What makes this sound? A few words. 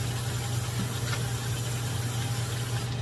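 hum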